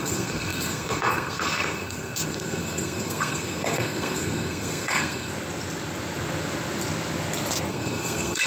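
A metal fork knocking and scraping against a stainless steel pot as potato strips are stirred, giving a handful of sharp clinks at irregular moments, two close together near the end. Underneath is a steady hiss of the potatoes frying.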